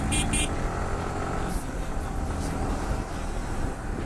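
Motorcycle engine running steadily at cruising speed, with wind and road noise from riding.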